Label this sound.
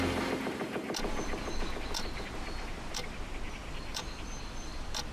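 TARDIS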